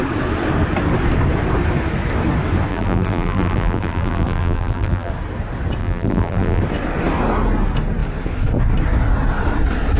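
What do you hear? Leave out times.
Bicycle rolling along an asphalt road: steady wind buffeting the microphone over the low rumble of the tyres.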